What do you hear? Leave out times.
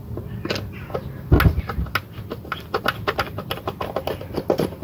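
Ratchet driver with a Torx T40 bit clicking in repeated bursts as the throttle body's screws are undone, with light tool and metal handling between the bursts.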